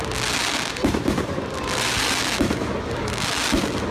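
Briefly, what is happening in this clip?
Aerial firework shells bursting in quick succession at a fireworks display.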